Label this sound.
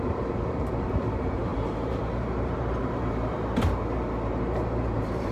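knock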